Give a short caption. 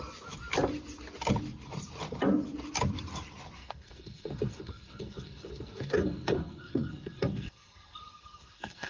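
A series of sharp metallic knocks and scraping from a wrench working the oil filter loose on an excavator's diesel engine.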